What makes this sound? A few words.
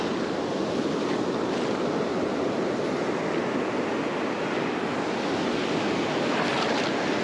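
ocean waves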